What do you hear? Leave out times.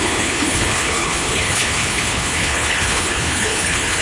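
Belt-driven metal-spinning lathes running steadily as aluminium pots are spun and shaped, with the tools scraping on the spinning metal. This makes a continuous loud mechanical noise with a hissing edge and an occasional brief knock.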